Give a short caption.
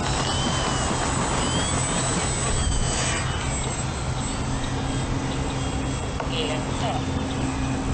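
Electric motor and propeller of a foam RC P-51 Mustang warbird taking off and climbing away.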